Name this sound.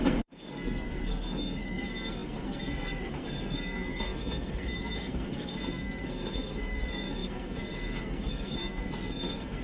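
reversing alarm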